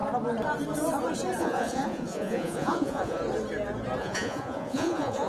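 Several people talking over one another at dining tables, a steady murmur of conversation with a light clink of tableware now and then.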